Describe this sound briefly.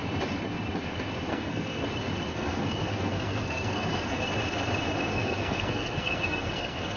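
Passenger train passing close by.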